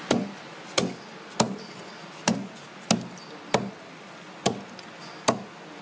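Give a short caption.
Broad-bladed knife chopping through a monkfish onto a wooden chopping block.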